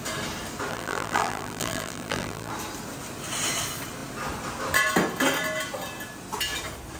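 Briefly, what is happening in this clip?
Metal parts clanking and clinking in irregular knocks and rattles, some with a short ring, as metal workpieces are handled.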